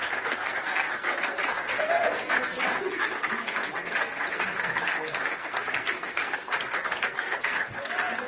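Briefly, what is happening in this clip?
Live audience applauding steadily.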